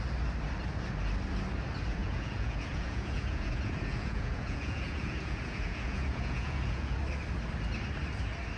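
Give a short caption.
Steady outdoor ambience: a continuous low rumble and hiss of street traffic, with no distinct events.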